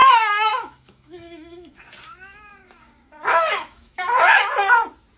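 A dog and a cat squabbling: one long, loud wavering cry, then several shorter cries that rise and fall in pitch.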